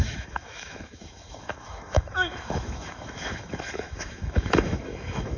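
Footsteps and rustling on a grass yard, with two sharp knocks about two and four and a half seconds in.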